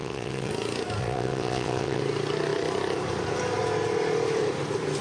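Street traffic noise, dominated by the steady hum of small motorcycle engines running.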